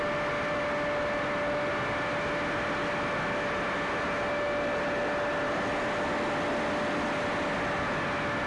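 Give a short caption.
Radio-controlled model aircraft's motor and propeller, heard from a camera riding aboard: a steady whine over heavy wind rush.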